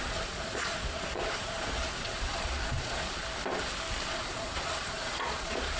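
Chopped citron frying in sesame (gingelly) oil in a nonstick pan, sizzling steadily while a silicone spatula stirs it. There are a handful of short, sharp knocks of the spatula against the pan, the loudest a little past halfway.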